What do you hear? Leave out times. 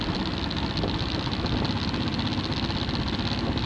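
Motorcycle engine running steadily while riding, mixed with steady wind and road noise.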